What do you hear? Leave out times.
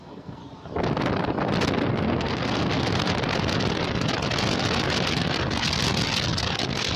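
Moving train heard from an open coach door or window, its running noise mixed with wind buffeting the microphone.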